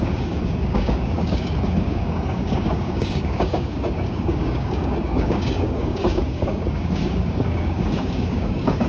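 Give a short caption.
Passenger train running, heard from inside the carriage: a steady rumble with irregular clacks from the wheels over the rail joints.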